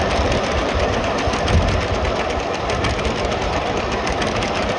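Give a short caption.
G scale model coal hopper cars rolling past on outdoor track, their wheels clattering in a fast, steady rhythm.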